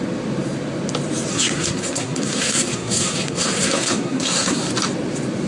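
Stiff paper index cards on a binder ring being handled and flipped over: a run of short papery rustles with a few sharp clicks between about a half and four and a half seconds in, over a steady low background hum.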